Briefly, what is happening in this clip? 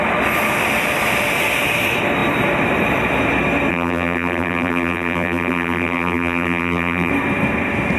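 Irish Rail 201 Class diesel-electric locomotive 220 hauling a rake of Mk4 coaches approaches.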